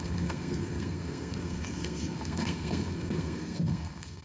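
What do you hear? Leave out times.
Canon T90 film SLR being worked by hand: a string of sharp, irregularly spaced clicks from its shutter and controls. The film does not advance with each shot, a fault that appeared after a drop and that the owner suspects is the winder motor.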